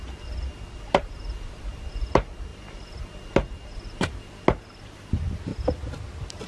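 Wooden mallet pounding an upright stake into the ground: five sharp knocks about a second apart, the last two closer together, then a few softer knocks.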